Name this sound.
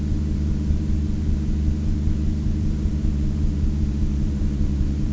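hum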